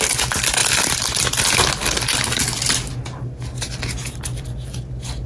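Foil wrapper of a Magic: The Gathering collector booster pack being torn open and crinkled for about three seconds. Then come faint soft clicks of the playing cards being handled and fanned.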